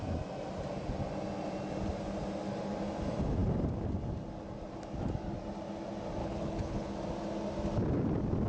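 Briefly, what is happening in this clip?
Wind buffeting the microphone over the low rumble of an electric golf cart rolling along a paved path; the cart's electric drive makes little sound of its own.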